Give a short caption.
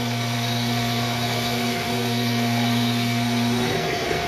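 Prusa i3 3D printer printing.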